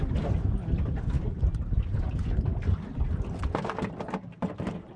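Wind buffeting the microphone on a small boat at sea, a heavy low rumble. About four seconds in the rumble drops and a few sharp knocks and clatters follow.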